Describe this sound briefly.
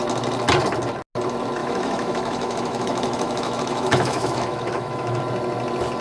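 Benchtop drill press motor running steadily as its bit drills holes through a PVC plastic end cap.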